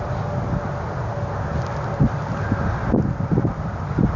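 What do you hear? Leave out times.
Steady low outdoor rumble of wind and distant traffic.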